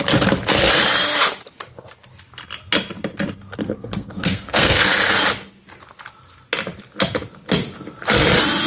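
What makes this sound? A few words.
impact driver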